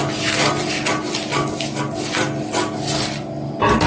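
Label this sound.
scissors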